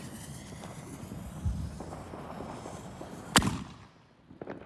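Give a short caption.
Consumer fireworks going off: four sharp bangs.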